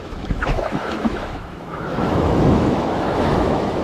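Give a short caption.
Ocean surf breaking on a sandy beach.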